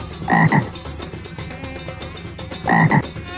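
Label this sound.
frog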